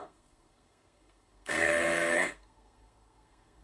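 SC7000 desoldering gun's vacuum pump buzzing in one burst of just under a second, switching on and off sharply as it sucks molten solder from a joint. A short faint tick comes just before it.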